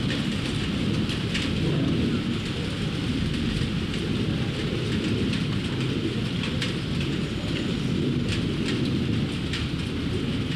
Münzgasse, Tübingen - Münzgasse, Tübingen 2
Mittelalterliche Gasse mit Fachwerkhäusern, Fußgängerzone.
Kirchenglocken, Fußgänger, Fahrrad, leichter Regen.
Church bells, pedestrians, bicycle, light rain.